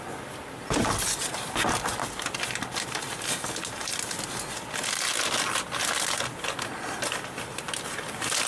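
Clear plastic bag crinkling and rustling as a plastic model-kit sprue is handled inside it, in irregular crackly bursts starting about half a second in.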